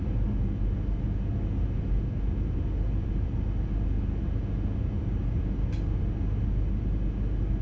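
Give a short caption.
Steady low rumble of an NS intercity train running along the track, heard from the driver's cab.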